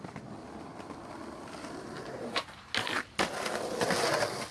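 Skateboard wheels rolling on concrete, growing louder, then two sharp cracks about three seconds in as the board pops and lands on a concrete ledge. A grind follows, scraping along the concrete ledge for about a second and a half.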